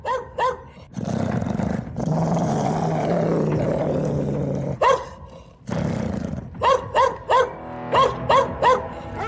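Dog barking in quick runs of three short barks, with a long growl between the runs.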